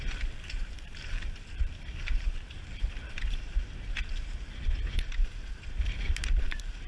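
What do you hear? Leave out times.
Skate skis hissing as they slide over packed snow.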